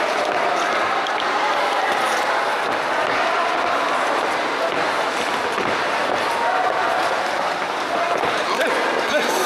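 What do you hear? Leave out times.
Spectators and corner men in a sports hall talking and shouting, with scattered sharp thuds of gloved punches landing during an amateur boxing bout.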